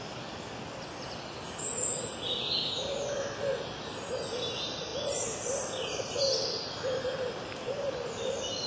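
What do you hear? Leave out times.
Woodland birdsong.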